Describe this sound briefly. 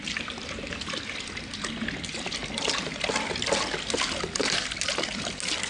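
Water splashing and dribbling in a dish as animals drink from it.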